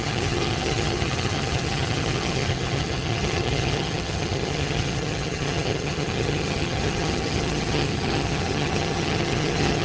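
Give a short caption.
Tour bus engine running, with road noise, heard from inside the cabin as the bus moves slowly in traffic.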